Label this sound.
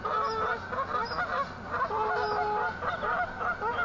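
goose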